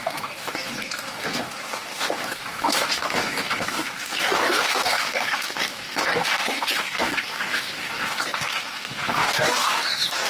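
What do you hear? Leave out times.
Shallow stream water splashing and sloshing as stones are lifted and dropped into it by hand, with sharp clicks of stone knocking on stone over a steady trickle.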